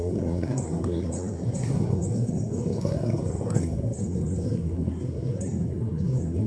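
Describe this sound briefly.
Water dripping and splashing off a kayak paddle as it is worked, in short irregular ticks over a steady low hum.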